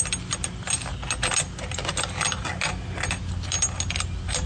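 Small metal clicks and clinks of valve spring parts and a C-clamp valve spring compressor being worked on a Ford 300 inline-six cylinder head, irregular, with a sharp click right at the start.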